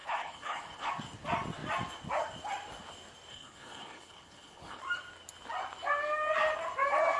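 Pack of beagles baying while running a rabbit: short barks about twice a second, easing off for a couple of seconds in the middle, then longer drawn-out bawls near the end.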